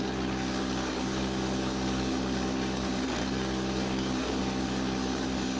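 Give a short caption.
Comer 50cc two-stroke kart engine idling steadily at a standstill, an even, unchanging note with no revving.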